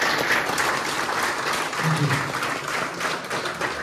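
Audience applauding: a roomful of people clapping steadily, beginning to die away near the end.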